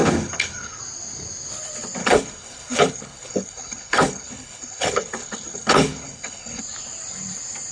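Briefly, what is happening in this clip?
Insects chirring steadily in two constant high tones.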